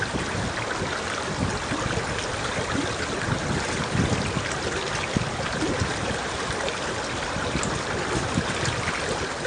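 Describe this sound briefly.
Four-engined Airbus A340-300 airliner landing, heard from afar as a steady rushing jet noise from its CFM56 engines, with gusts of wind buffeting the microphone.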